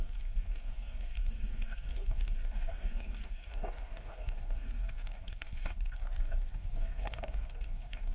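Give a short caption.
Water noise heard by a camera underwater: sloshing and bubbling over a steady low rumble, with scattered small clicks.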